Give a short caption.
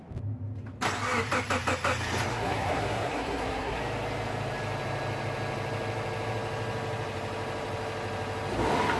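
2009 Subaru Forester XT's turbocharged EJ255 flat-four engine cranked over briefly and started, settling to a steady idle.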